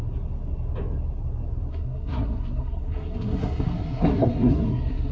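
A log-loaded semi trailer tipping over, with a louder rumbling crash about four seconds in as the logs spill onto the road. Under it runs the steady low rumble of an idling vehicle, with a few light knocks.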